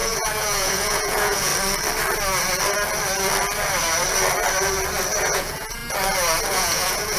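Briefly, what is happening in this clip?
Cheap BEF mini rotary tool running at full power, its coarse sanding drum pressed into a block of medium wood: a motor whine with sanding hiss, the pitch wavering under the load.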